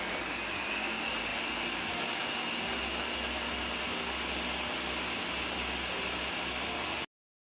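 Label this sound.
blender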